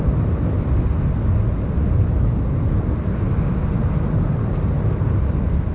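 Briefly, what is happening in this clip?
Wind rushing over the camera microphone during a paraglider flight: a steady low rumble that holds at one level throughout.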